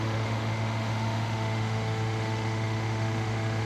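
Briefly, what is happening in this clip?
Diesel injection pump test bench running: its electric drive motor and belt turn the six-cylinder inline injection pump of a Mercedes OM352A engine, which pumps fuel through the test injectors while their output is measured. A steady mechanical drone, whose pitch changes suddenly a couple of times.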